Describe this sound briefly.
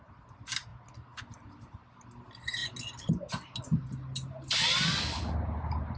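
Clicks and short rattles of a cordless drill's chuck as a 1/4-inch bit is fitted.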